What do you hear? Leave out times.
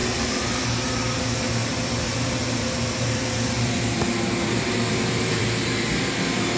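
Steady din of running machine tools in a machine shop: an even hum and hiss with no sharp events.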